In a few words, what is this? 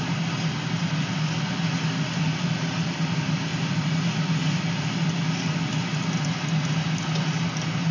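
machine hum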